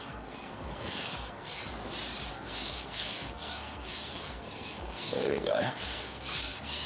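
Rustling, rubbing noise coming in short, uneven bursts, with a brief faint voice-like sound a little before the end.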